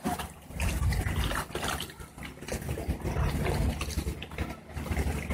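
Irregular low rumbling and buffeting on the microphone, swelling twice, with a few faint clicks.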